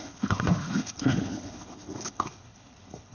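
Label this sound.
screwdriver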